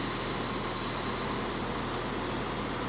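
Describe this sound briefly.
An LNER train of Mark 4 coaches rumbles steadily along the platform.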